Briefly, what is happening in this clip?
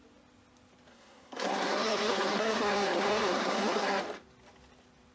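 Domestic electric sewing machine stitching a hem in four runs.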